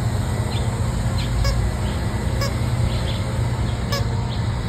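Squeaky soccer-ball dog toy giving short, high squeaks as a dog chews it, about three clear squeaks a second or so apart, over a steady low rumble.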